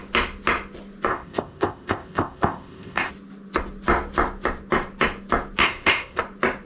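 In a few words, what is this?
knife chopping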